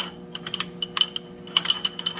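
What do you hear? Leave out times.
Ratchet wrench clicking in runs of quick clicks as a 10 mm sway bar end link nut is worked loose, with a cheater pipe on the ratchet handle.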